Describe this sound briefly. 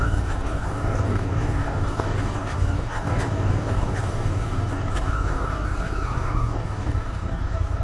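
Royal Enfield Interceptor 650's parallel-twin engine running steadily as the motorcycle rides a rough, muddy off-road track. Occasional sharp knocks come from the bike going over the rough ground.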